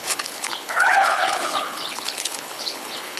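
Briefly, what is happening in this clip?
Farmyard animals calling now and then in short cries that fall in pitch, over soft clicks of hands working eggs into flour in a plastic bowl.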